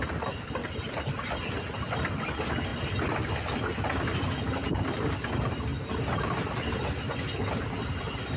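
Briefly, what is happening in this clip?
Open-top safari jeep driving over a rutted dirt forest track: a steady rumble of engine and tyres, with rattles and knocks as the vehicle jolts.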